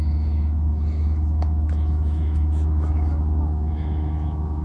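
Steady low machine hum, running evenly throughout, with a single faint click about one and a half seconds in.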